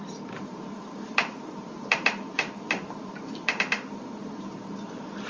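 Plastic water bottle handled and drunk from: a scattering of short, light clicks and crinkles of the plastic, over a faint steady hum.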